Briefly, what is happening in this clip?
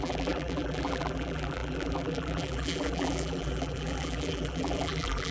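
Thick pepper-and-onion stew sauce bubbling in a stainless steel pot.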